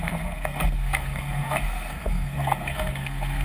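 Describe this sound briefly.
Water rushing and splashing along the hull of a Chrysler Musketeer catamaran sailing fast through waves, with frequent slaps of spray and wave hits.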